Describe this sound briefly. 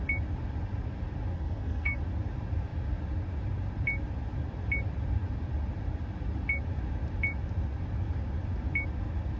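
70mai A200 dashcam's button-press beeps: short single high beeps, about twenty at uneven intervals, one for each press of its menu buttons, with the speaker volume set to low. A steady low rumble runs underneath.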